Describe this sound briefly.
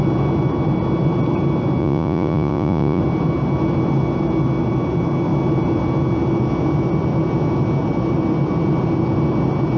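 Cabin noise of a Boeing 737 MAX 8 in flight, heard from a window seat beside the wing: the steady drone and rush of its CFM LEAP-1B engine and the airflow, with a few thin steady whine tones above it.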